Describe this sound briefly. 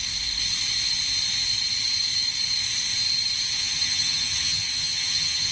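SEPECAT Jaguar's Rolls-Royce Turbomeca Adour turbofans running on a ground run: a steady high-pitched whine over a deep rumble.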